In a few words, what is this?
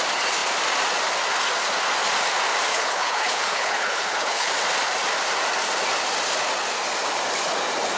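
freight train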